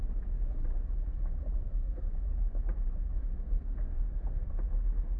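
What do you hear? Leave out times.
Chevy Silverado 4x4 pickup driving over a rough, rocky dirt road, heard from inside the cab.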